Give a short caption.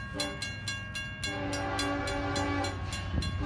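A Federal Signal mechanical crossing bell rings steadily with rapid even strokes.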